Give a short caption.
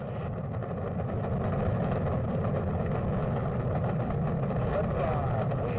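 Saturn V rocket liftoff.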